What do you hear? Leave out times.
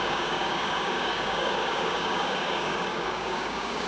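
Kettle heating water toward the boil: a steady rushing noise.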